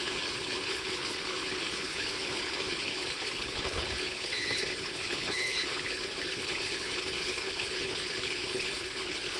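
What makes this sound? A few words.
pouring water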